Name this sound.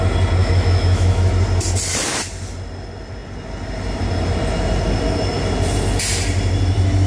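freight train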